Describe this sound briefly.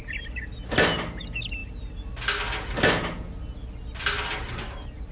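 Several sharp knocks as small toy barrels are set down in a wooden toy trailer, over a low steady hum, with birds chirping faintly.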